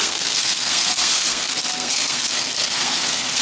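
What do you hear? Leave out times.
Tissue-paper wrapping rustling and crinkling continuously as hands rummage through it in a cardboard box.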